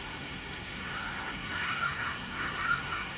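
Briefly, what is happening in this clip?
A bird calling.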